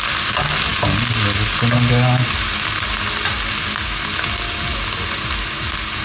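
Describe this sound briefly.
Chopped ginger, garlic, green pepper and curry leaves sizzling in hot oil in a nonstick pan, stirred steadily with a wooden spatula that scrapes and taps against the pan.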